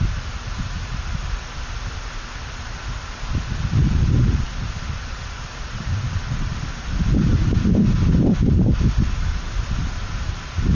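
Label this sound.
wind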